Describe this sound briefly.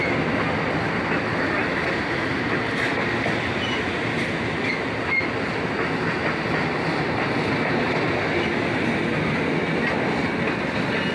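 Amtrak Superliner passenger cars rolling slowly past at close range: a steady rumble of wheels on rail with scattered clicks.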